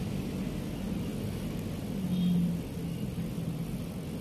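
Road traffic: vehicle engines running steadily, with a low hum that grows louder briefly about halfway through as one vehicle passes.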